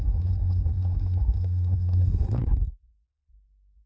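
Loud, deep cinematic rumble with a crackling texture that cuts off suddenly about three seconds in, leaving a faint low hum.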